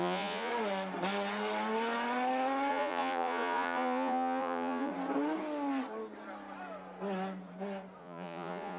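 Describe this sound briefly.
Open-wheel-style sports-prototype race car's engine driven hard up a hillclimb course: the revs climb through each gear and drop back sharply at every upshift or lift for a corner, over and over.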